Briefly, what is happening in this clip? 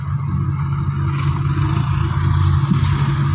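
Massey Ferguson 385 tractor engine and wheat straw chopper running steadily.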